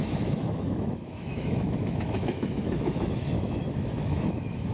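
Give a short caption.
A freight train of double-stack intermodal well cars rolling past, a steady rumble and clatter of steel wheels on rail with clicks over the rail joints.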